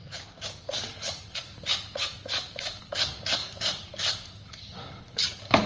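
Hand vegetable peeler scraping the skin off a root vegetable in a quick run of short strokes, about three a second. One sharper knock near the end.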